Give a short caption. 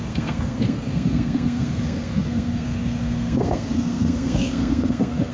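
Hyundai Robex 145LCR-9A excavator's diesel engine running steadily, with a higher hydraulic whine coming and going in spells as the boom and bucket move. A few short knocks are heard.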